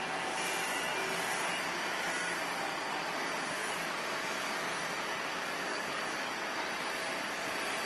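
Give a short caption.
Jet airliner engines running steadily, heard across an airport.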